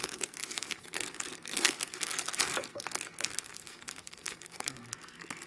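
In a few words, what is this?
plastic wrapper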